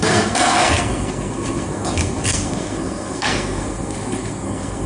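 Light handling noise of multimeter test probes and their leads being moved over a circuit board on a workbench. A sharp click and a brief rustle come near the start, then a few faint ticks over a low steady hum.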